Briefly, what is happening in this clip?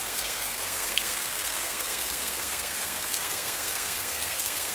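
Steady rain falling.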